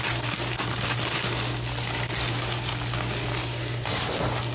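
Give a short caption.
Gym chalk blocks crumbling and crunching in bare hands, with hands pressing and rubbing into loose chalk powder: soft crunches and crackles.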